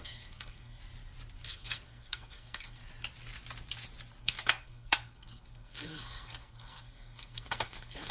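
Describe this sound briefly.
Stiff clear plastic packaging crinkling and crackling as it is handled and worked open, in irregular sharp crackles, over a low steady hum.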